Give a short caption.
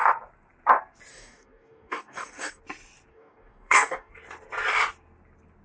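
Metal clinking and scraping against a stainless steel cooking pot as it is handled on the gas stove. A run of short, sharp knocks and scrapes.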